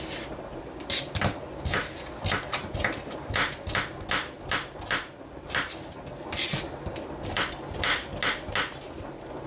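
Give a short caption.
Chef's knife cutting a green bell pepper on a plastic cutting mat.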